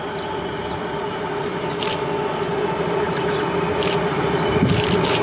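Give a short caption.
Diesel locomotive approaching, its engine drone growing steadily louder.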